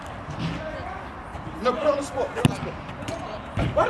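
A football kicked on an artificial-turf pitch: one sharp thump about two and a half seconds in, then a second, deeper thud just before the end.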